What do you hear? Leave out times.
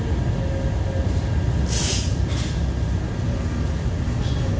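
Paint spray booth air flow running with a steady low rumble, while a spray gun hisses in short bursts.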